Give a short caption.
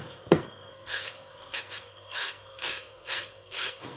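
Green mango being shredded by hand with a serrated shredder.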